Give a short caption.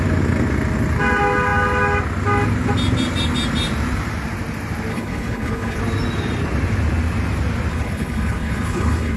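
Traffic in a standstill jam: a continuous low rumble of idling truck and bus engines.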